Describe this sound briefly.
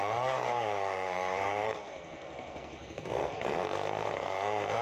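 Two-stroke chainsaw cutting through a sengon log, its engine pitch wavering up and down as the chain bites.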